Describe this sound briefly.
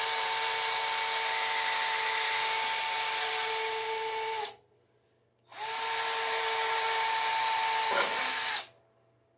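Cordless drill boring holes in a lawn mower.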